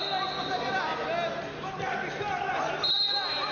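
Voices and shouts in a large hall, with a steady high-pitched tone at the start that returns near the end.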